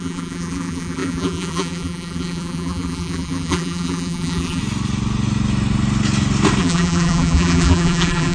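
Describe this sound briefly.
Riding lawn mower engine running steadily under cutting load, growing louder as the mower comes closer. A few sharp cracks and snaps are heard along the way.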